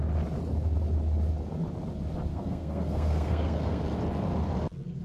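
Motorboat under way on choppy water: a steady low engine drone under heavy wind noise on the microphone. Near the end the wind noise cuts off abruptly, leaving a quieter engine hum.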